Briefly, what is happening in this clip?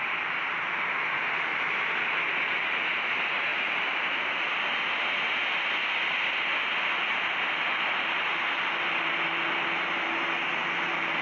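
Boeing 737-800's CFM56-7B jet engines running at taxi power: a steady hiss that grows slowly louder as the jet taxis closer.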